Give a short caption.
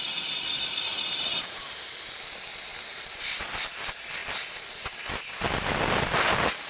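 Pressurised nitrogen and R-141b flushing solvent hissing out of a refrigerator's open refrigerant line at the condenser, the system being flushed because it is clogged.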